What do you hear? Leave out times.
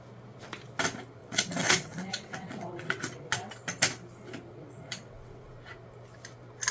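Gray plastic parts of a Cosmic Fury Megazord toy clicking and clacking as they are handled and fitted together.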